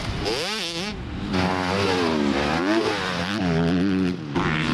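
Dirt bike engines revving, more than one bike at a time, their pitch climbing and dropping again and again as the throttle opens and closes.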